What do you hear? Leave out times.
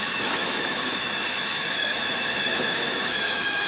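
Waring Big Stix commercial immersion blender's 1-horsepower motor running steadily with the whisk attachment, whipping a large batch of mashed potatoes.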